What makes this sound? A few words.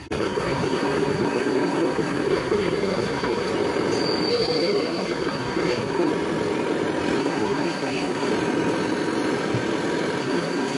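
brazing torch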